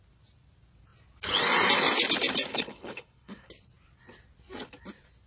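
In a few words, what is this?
sewing machine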